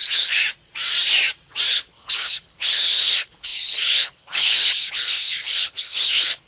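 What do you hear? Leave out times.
Mongoose calling: loud, high-pitched chattering squeals in quick runs of short bursts with brief gaps between them.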